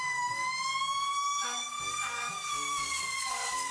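Fire truck siren wailing, its pitch sliding slowly up and then down in a long, drawn-out cycle.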